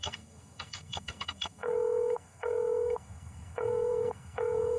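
Desk telephone keypad buttons clicking as a number is dialled, about eight quick presses, followed by the ringing tone heard down the line: two double rings.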